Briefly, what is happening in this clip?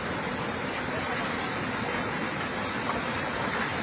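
Wet-road tyre and car noise with rain, heard from inside a vehicle.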